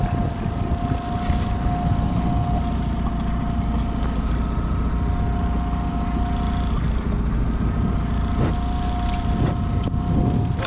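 Small outboard motor idling steadily, with wind on the microphone and a few short knocks.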